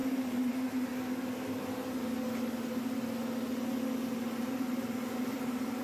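Electric juice blender motor running steadily at high speed, an even motor hum that drops slightly in pitch about one and a half seconds in.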